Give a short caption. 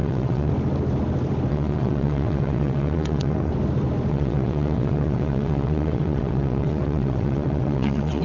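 Steady low drone of road and engine noise heard inside a moving vehicle's cab.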